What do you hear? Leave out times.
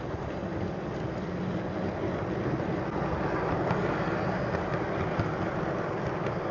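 Model trains running on the layout's track: wheels rolling over the rails with the electric motor's hum.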